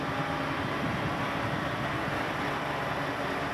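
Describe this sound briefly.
Diesel engines of heavy-haul trucks running as a long multi-axle trailer convoy rolls slowly past.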